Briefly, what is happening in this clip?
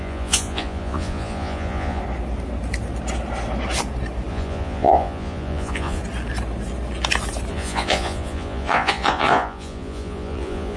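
Cardboard and paper packaging of an AirPods Pro 2 retail box being handled and opened by hand.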